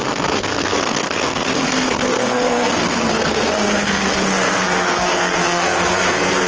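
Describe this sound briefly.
Sport motorcycle engine pulling hard at speed, its pitch rising and falling with throttle and gear changes, under a constant loud rush of wind over the microphone.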